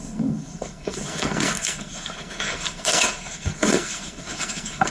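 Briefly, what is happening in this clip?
Cardboard packaging being opened and unpacked by hand.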